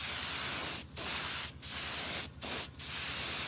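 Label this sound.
spray gun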